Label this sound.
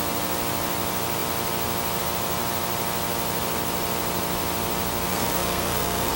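hum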